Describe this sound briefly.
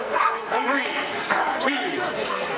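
Several harnessed sled dogs barking and yelping at once in short rising-and-falling calls that overlap throughout, with a crowd talking behind them.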